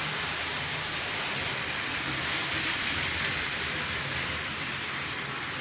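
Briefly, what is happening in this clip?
Battery-powered Plarail toy trains, among them a Seibu 9000 series model, running on plastic track.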